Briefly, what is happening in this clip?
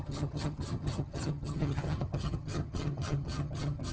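Hand socket ratchet clicking quickly and evenly as it cranks down the threaded rods of a coil spring compressor, squeezing a Miata rear coil spring on its strut.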